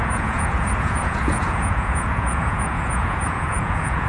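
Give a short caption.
Steady outdoor background rumble and hiss with no distinct events, like distant traffic, with a faint regular high ticking through most of it.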